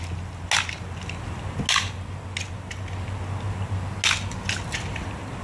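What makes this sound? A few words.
BB gun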